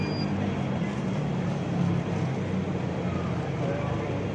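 Busy city street ambience: a steady low traffic rumble under faint chatter of passers-by, with a short high beep right at the start.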